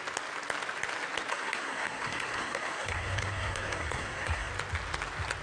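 A large audience applauding, with sharp individual claps standing out above the steady patter. A low hum comes in about halfway through.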